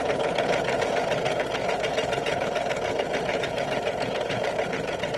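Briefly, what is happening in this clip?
Kid Connection toy washing machine on its spin setting: the small motor whirs steadily, with the coloured plastic balls in the drum making a constant fine rattle.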